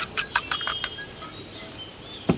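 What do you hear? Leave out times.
Metal spoon stirring a thick marinade in a ceramic bowl.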